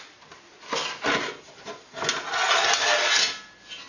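The outer casing of a Synology DiskStation DS413j NAS being slid off its metal chassis: a sharp click at the start, then rubbing and scraping, the longest stretch from about two to three and a half seconds in.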